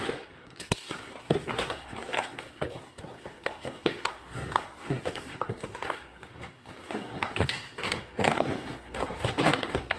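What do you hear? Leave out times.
A parcel being torn open by hand: black plastic bubble wrap, packing tape and cardboard rustling and ripping in irregular bursts.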